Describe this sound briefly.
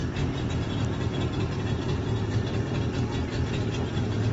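Boat motor running steadily at low speed.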